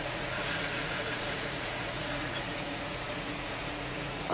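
Hot oil and fried cauliflower sizzling steadily in a kadai as thick boiled moong dal is poured in, over a steady hum. A brief louder knock comes near the end.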